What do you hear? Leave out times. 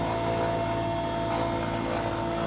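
Mi-8 helicopter's twin turboshaft engines and main rotor heard from inside the cabin with the side door open.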